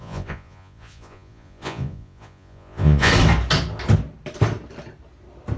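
Workshop handling noise: a few short knocks, then a loud clatter lasting about a second about two and a half seconds in, like tools or parts being moved about off the bench.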